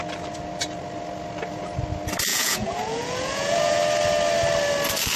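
Arc welder striking short tack welds on a steel frame: three brief bursts about a second or so apart. Under them runs a steady machine hum that rises in pitch for about a second just after the first tack.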